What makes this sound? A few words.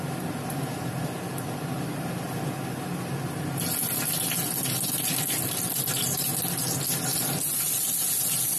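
frying oil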